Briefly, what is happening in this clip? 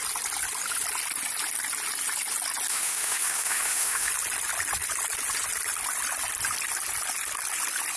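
Shallow stream water trickling steadily over rocks in a small cascade.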